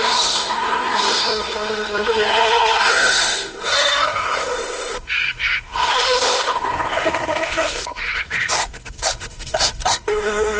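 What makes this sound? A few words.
insect buzz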